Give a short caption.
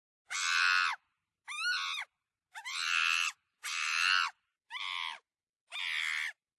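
A monkey screaming.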